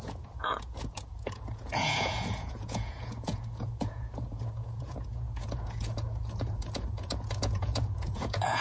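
Irregular metallic clicks and knocks of hand tools working a stuck nut off a car door handle inside the door panel, with one louder clank about one and a half seconds in.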